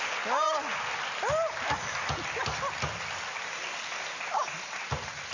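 Studio audience applauding, with laughing voices and short exclamations over it.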